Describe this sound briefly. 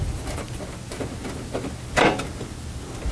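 Scattered light clicks and knocks of a Phillips screwdriver turning out screws and the metal spring-loaded oven door hinge being worked loose from the door.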